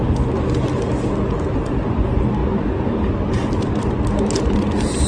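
Steady low background rumble, with a few faint plastic clicks from a stiff 5x5 puzzle cube being turned in the hands during the second half.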